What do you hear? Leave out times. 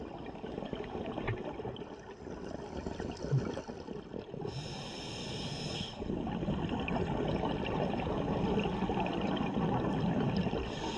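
Scuba diver breathing through a regulator underwater.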